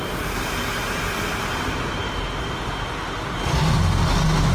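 Vehicle engine running at low revs while the vehicle is manoeuvred through a tight turn, then revving louder and deeper about three and a half seconds in.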